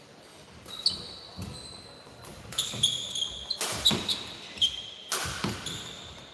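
Badminton rally: shuttlecock struck by rackets again and again, roughly every half second to a second, with short high squeaks of shoes on the court floor between hits, echoing in a large hall. The loudest hits come a little past the middle.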